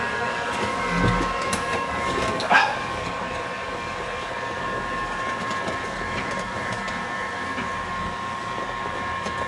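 Steady electric whir with a steady high whine from the running Horizon H2000 hydrogen fuel cell's cooling fans and the boat's electric drive. There is a short knock about three seconds in, and the sound cuts off abruptly near the end.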